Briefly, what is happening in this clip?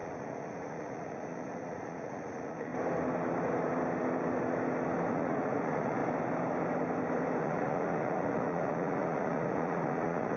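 Super Decathlon's four-cylinder Lycoming engine and propeller running steadily, heard inside the cockpit.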